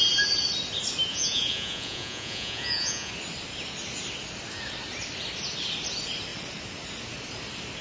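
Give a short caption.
Rainforest ambience recording: bird calls and chirps over a steady background hiss.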